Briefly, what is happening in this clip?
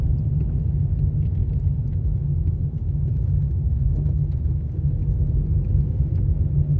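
A car driving slowly, heard from inside the cabin.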